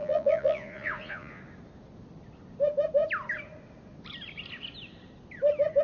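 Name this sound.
hoopoe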